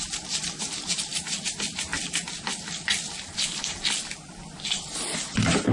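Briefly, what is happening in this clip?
Small metal clicks and scrapes of a screwdriver fastening the front greaser's extension tube onto a General Electric motor.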